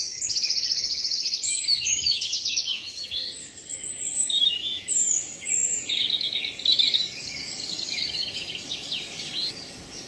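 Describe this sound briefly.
Woodland dawn chorus.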